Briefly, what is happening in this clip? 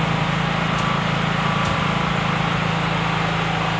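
A steady machine hum, loud and unchanging.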